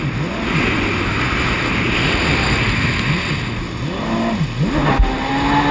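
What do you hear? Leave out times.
Kawasaki Jet Ski personal watercraft engine running hard. Its pitch dips and climbs again and again as the throttle is eased and reopened through tight turns, over the hiss of water spray.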